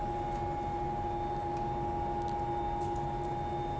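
Steady machine hum: two held tones over a low rumble, unchanging.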